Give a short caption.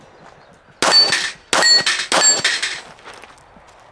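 Gunshots at steel targets, each hit answered by the ringing clang of the struck steel plate.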